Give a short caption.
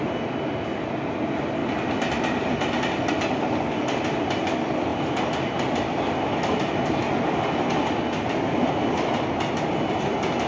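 Long-distance express passenger train passing at speed, the wheels clattering steadily over the rail joints.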